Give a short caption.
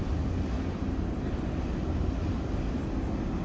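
Wind rumbling on the microphone over a steady low hum of ships' engines out on the water.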